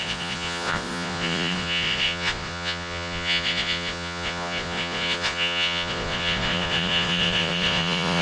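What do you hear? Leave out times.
Caulking gun run along wooden window trim: scattered clicks from the gun.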